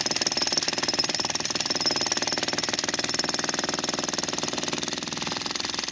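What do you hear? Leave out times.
Electric demolition breaker hammering into a reinforced-concrete (RCC) slab.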